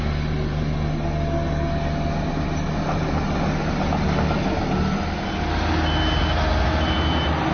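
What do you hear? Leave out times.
Diesel engine of a small Komatsu crawler dozer running as it pushes soil.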